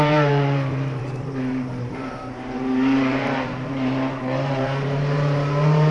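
Honda Civic EG6 Group A touring car's four-cylinder engine running hard on track. The pitch drops as the car passes the camera, then holds a high, steady note as it drives away, rising a little about six seconds in.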